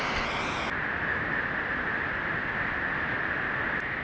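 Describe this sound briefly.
Steady rushing of whitewater in a steep mountain river gorge.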